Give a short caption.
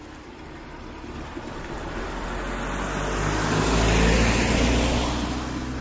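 A red Škoda Octavia estate car driving past.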